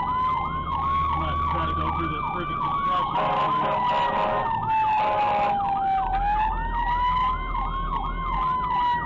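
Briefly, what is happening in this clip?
Fire engine sirens from the responding truck.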